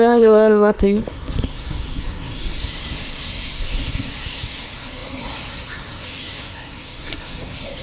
Soundscapes > Urban
20251118 CasaBloc MiaRosalia
Urban Ambience Recording in collab IE Tramunta, Barcelona, Novembre 2025. Using a Zoom H-1 Recorder. In the context of "Iteneraris KM.0" Project.
Ambience, Urban, SoundMap